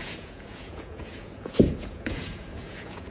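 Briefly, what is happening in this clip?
Hands kneading a stiff, crumbly butter-and-semolina şekerpare dough in a bowl: irregular soft pats, squeezes and rustles.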